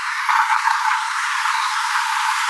Randers NØ, Randers, Danmark - Crows nesting
Here the crows nest and there are hundreds, making a nice show
Randers NØ, Denmark